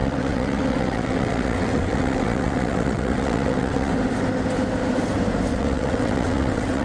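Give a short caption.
Deutz-Fahr 6155 RC Shift tractor's diesel engine running steadily.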